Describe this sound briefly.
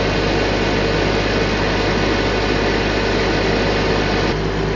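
Engine of a Nettuno DUPLEX motor pump set running at a steady speed with a constant low hum, driving its submersible and surface pumps.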